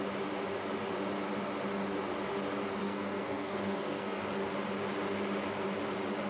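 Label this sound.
turboprop aircraft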